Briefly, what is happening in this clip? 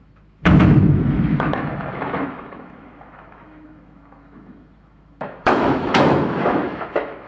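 Heavy gunfire and explosions.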